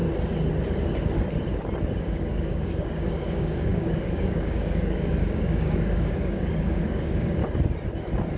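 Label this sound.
ship's horn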